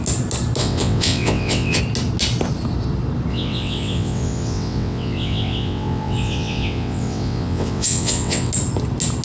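Rapid sharp clicks of a copper-tipped knapping tool striking the edge of a stone nodule: a run of about ten strikes, a pause of several seconds, then another run near the end. Faint bird chirps can be heard in the pause.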